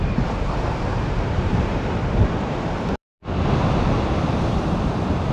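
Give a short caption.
Steady wash of surf breaking on the beach, with wind on the microphone.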